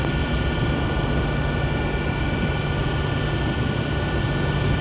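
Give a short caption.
Steady hum of a moving passenger train heard from on board.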